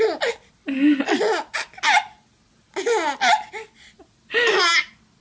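Baby laughing and squealing in several short, high-pitched bouts with brief pauses between them.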